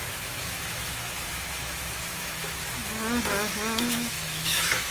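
A steady low hum, with a voice heard briefly about three seconds in. Near the end comes a short scrape of a metal spatula stirring the stew in a nonstick frying pan.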